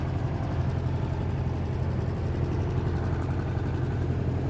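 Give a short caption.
Cast-iron Kohler garden tractor engine idling steadily.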